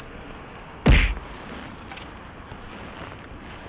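A light click, then about a second in a single short, loud swoosh with a heavy thump: a baitcasting rod being cast.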